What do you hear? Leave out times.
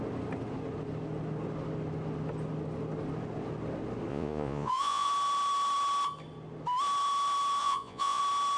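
Narrow-gauge railcar engine running steadily as it rolls along the track.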